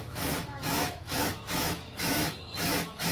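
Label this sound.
cordless drill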